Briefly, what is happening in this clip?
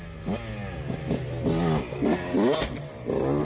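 Off-road enduro motorcycle engines revving, the pitch sweeping up and down with the throttle.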